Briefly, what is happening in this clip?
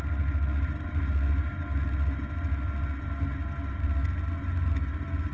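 Golf cart driving along a paved road, heard from a camera mounted on the cart: a loud, steady low rumble with a faint whine that slowly shifts in pitch.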